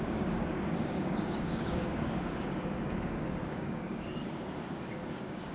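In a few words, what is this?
bird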